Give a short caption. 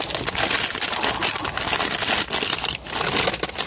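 Paper takeout bag crinkling and rustling as it is handled, a rapid run of irregular crackles.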